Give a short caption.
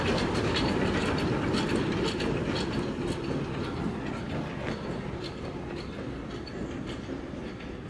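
Class 03 diesel shunter moving slowly along the station track: its Gardner diesel engine running and its wheels clicking over the rail joints.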